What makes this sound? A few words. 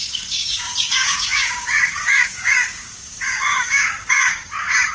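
crow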